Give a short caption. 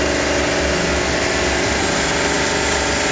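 Homogenizing machine running steadily: an electric motor driving a high-pressure plunger pump, with a small feed pump, forcing a water and food-oil mix through the homogenizer, giving a constant hum with several held tones.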